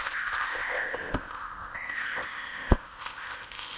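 A bird gives harsh, slightly falling calls, once about a second in and again from about two seconds in, over a steady low rumble. Two sharp knocks, the loudest sounds, come about a second and a half apart.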